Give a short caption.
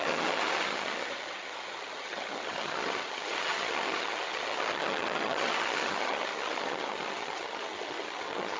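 Small waves washing against a rocky shoreline.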